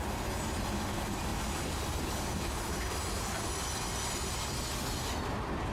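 Boxcars of a slow-moving CN freight train rolling past: a steady rumble of steel wheels on the rails, with a faint high wheel squeal that drops away about five and a half seconds in.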